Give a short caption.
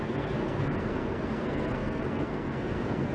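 Inside an R160B Siemens subway car running between stations: a steady loud rumble of wheels on rail.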